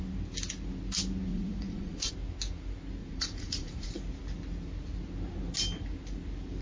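A handful of small sharp clicks and snaps, the loudest about a second in, from a 1/14 scale truck fifth wheel coupling being handled and its locking mechanism worked by hand.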